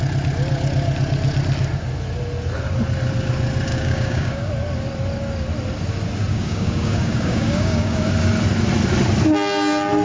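CC 206 diesel-electric locomotive working hard on its approach, a loud, steady, fast-pulsing engine rumble. About a second before the end it gives one short horn blast.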